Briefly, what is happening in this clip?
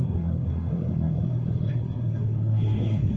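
Lamborghini Urus twin-turbo V8 and road noise heard inside the cabin while cruising: a steady low drone that holds at an even pitch.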